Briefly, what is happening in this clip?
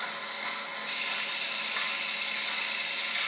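Steady whirring machine noise with a low hum and a hiss.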